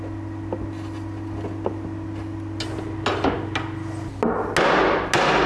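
Hammer blows on the side panels of a freshly glued wooden cabinet carcass, knocking them flush where the biscuit joints left the boards misaligned. A few light knocks come first, then about four hard blows in the last second and a half, each ringing out. A steady hum underneath stops as the hard blows begin.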